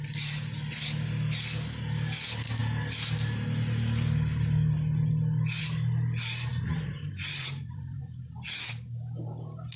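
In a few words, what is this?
spray can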